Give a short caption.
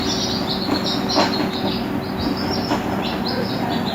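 Small birds chirping rapidly and continuously in short high tweets, over a steady low hum.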